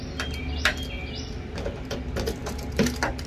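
A few sharp clicks and light metal rattles as a small diamond-plate compartment door is worked open by hand, the loudest click about half a second in. Birds chirp in the background.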